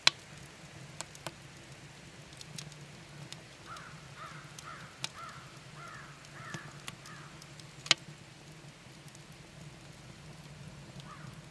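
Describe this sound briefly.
Wood fire crackling in a cast aluminum chiminea, with sharp pops scattered through. A bird calls in three short runs of repeated calls in the background.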